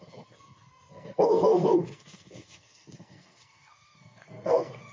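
A dog barking twice, guarding its yard. The first bark, about one and a half seconds in, is longer and louder; the second, shorter one comes near the end.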